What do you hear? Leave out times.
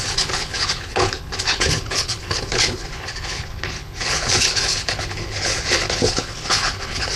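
White cardstock being bent and creased by hand along a curved fold: uneven rustling and scraping of the paper, with scattered light clicks and taps.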